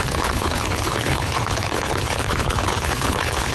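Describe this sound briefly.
Light rain falling, a steady dense patter of many small drops hitting close by.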